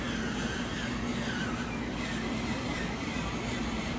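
Steady workshop background noise: a constant low hum under an even hiss.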